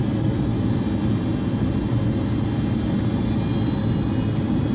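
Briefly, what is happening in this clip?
Steady cabin roar inside a Boeing 767-400 airliner: noise from the jet engines and the air rushing past.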